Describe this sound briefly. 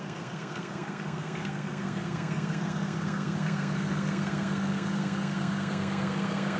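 John Deere tractor engine running steadily under load while pulling a laser land-levelling scraper through dry soil.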